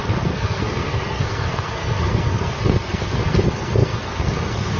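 Wind buffeting the microphone of a camera carried on a moving road bicycle: a loud, irregular low rumble with gusty flutter. It cuts off suddenly at the end.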